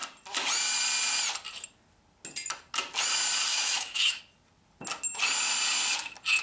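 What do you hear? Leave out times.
Small cordless impact gun spinning out a BMW N54's bedplate bolts, which were already broken loose with a breaker bar.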